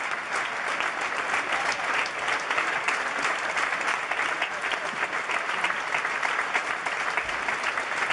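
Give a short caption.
Theatre audience applauding steadily, a dense sustained clapping from a large crowd.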